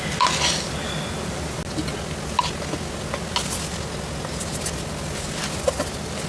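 A few short, faint clicks over a low steady hum, the sharpest about half a second in and another at about two and a half seconds.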